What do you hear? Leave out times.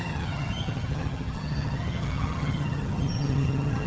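Street traffic of motorcycles and cars passing with engines running.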